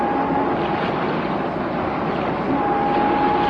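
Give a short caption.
Boat under way at sea: a steady rush of engine, water and wind.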